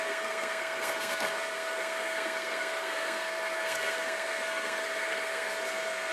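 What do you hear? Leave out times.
Steady electrical hum and hiss.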